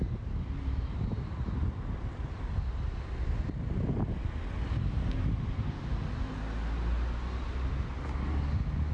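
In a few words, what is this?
wind noise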